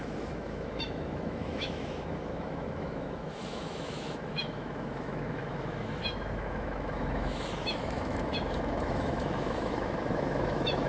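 Steady low running noise of an idling vehicle engine, with short high chirps every second or two.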